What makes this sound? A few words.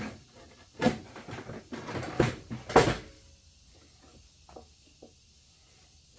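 mower deck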